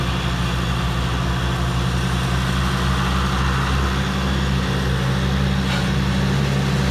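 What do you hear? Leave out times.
Diesel engine of a front-loader tractor running steadily.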